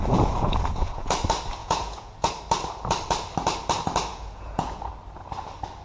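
Rustle and rumble of moving through brush, then a rapid string of about a dozen sharp paintball marker shots, about four to five a second, followed by fainter, more distant shots.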